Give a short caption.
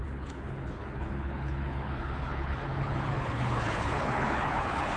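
Street traffic ambience.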